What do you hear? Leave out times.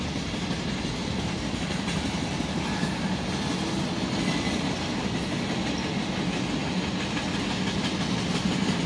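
Freight cars of a long freight train rolling past, a steady rumble of steel wheels on the rails.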